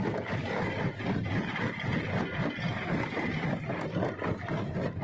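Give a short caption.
Rock crusher at work, stone clattering and grinding through it in a dense, continuous rattle of knocks, over the steady running of the machine.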